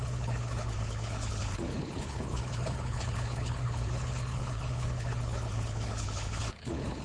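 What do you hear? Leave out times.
Heavy vehicle engine idling steadily with a low hum, an engine sound laid over plastic toy machines that have no engine of their own.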